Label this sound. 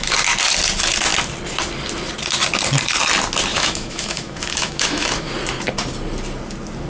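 card pack wrapper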